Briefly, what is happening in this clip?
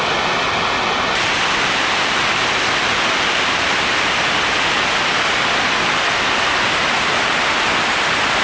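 Mountain waterfall and its rocky cascading stream: a loud, steady rush of water.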